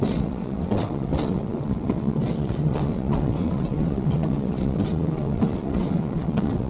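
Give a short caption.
Narrow-gauge excursion train rolling along its track.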